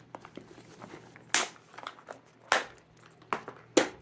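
A clear plastic tackle box and a soft fabric tackle bag being handled. Several sharp plastic clacks and knocks come about a second apart, with faint rustling between them.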